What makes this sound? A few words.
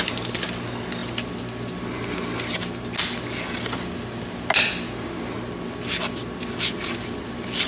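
card pack wrapper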